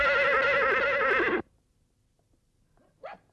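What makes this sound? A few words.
horse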